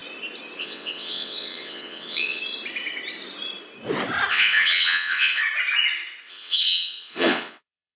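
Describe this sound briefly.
Birds chirping and whistling in many short, quick calls, over an opening stretch of broad rushing noise.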